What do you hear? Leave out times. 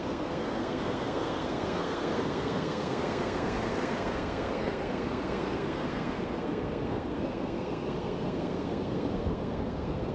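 Ocean surf breaking and washing around the shallows in a steady rush, with wind buffeting the microphone.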